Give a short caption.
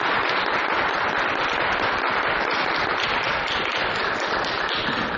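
Audience applauding.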